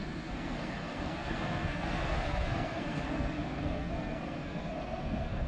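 Stuttgart Stadtbahn light rail train running along the track and drawing away: a steady rolling rumble and hiss with no distinct tones.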